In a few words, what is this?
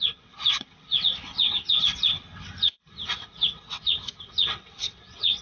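bird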